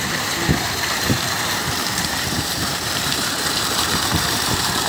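Steady rush and splash of water from fountain jets and shallow flowing streams, with irregular low thumps.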